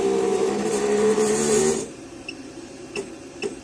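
JACK JK-T1906 pattern tacker's feed-frame stepper motors running steadily as the frame jogs along under the programmer's arrow key, stopping suddenly about two seconds in. A few sharp clicks with short high beeps follow, single steps from the keypad.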